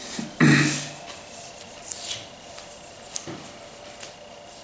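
A man chewing a hot pepper, with one short, sharp cough-like burst from the throat just under a second in, then a few faint mouth clicks while he keeps chewing. The spicy pepper is catching his throat.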